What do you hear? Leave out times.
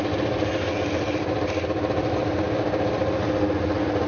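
An engine idling at a steady, unchanging pitch.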